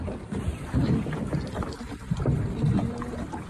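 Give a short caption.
Wind buffeting the microphone over river water lapping at a fishing boat's hull, uneven and gusty.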